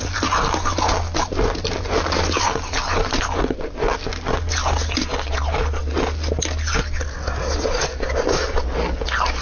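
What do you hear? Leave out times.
Biting and chewing of soft foam ice, many crunches in quick, irregular succession.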